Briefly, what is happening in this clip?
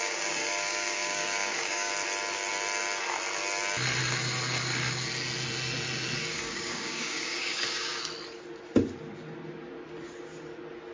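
Mini electric rotary tool with a sanding-drum bit running and sanding the edge of a dried air-dry clay dish. Its whine dips and recovers over and over as the bit bears on the clay.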